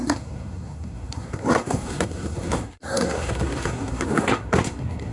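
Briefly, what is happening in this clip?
Skateboard wheels rolling over rough, cracked asphalt and concrete.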